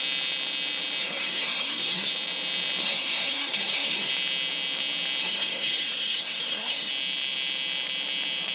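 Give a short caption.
Stick welding arc from a Prime Weld TIG 225X on AC with 6013 rod.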